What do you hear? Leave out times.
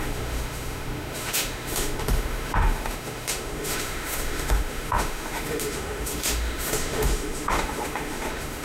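Baseball trading cards being sorted by hand on a table.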